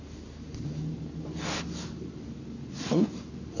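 A quiet pause with a man's breath, likely through the nose, about halfway through. A short voiced sound comes near the end, just before he speaks again.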